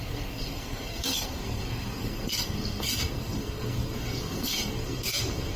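Metal spatula scraping and clanking against a large steel wok while tossing stir-fried bean sprouts and sweet potato. About five strikes, the loudest about a second in.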